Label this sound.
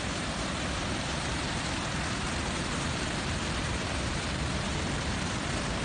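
floodwater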